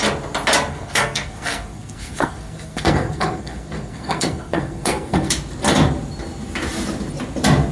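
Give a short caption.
An 8 mm socket driver turning out the sheet-metal screws on the back panel of a Speed Queen clothes dryer: irregular metallic clicks and short scrapes.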